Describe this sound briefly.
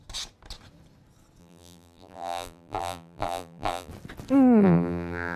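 A small wooden workpiece rubbed in short strokes across a sheet of sandpaper, a series of dry scratches.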